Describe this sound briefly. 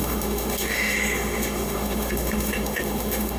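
Potaroma 3-in-1 hide-and-seek butterfly cat toy running: a faint steady motor hum with scattered soft clicks as its feather wand circles under the fabric mat.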